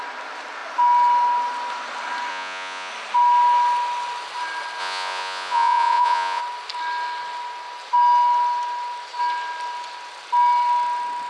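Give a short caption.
Level-crossing warning bells ringing.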